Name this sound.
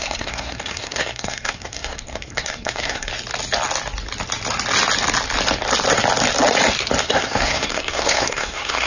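plastic bag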